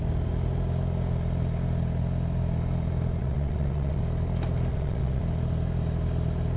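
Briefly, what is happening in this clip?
Sport motorcycle engine running at low, steady revs as the bike rolls slowly.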